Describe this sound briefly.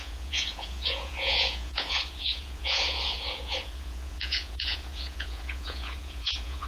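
Person slurping and chewing instant cup ramen noodles close to the microphone.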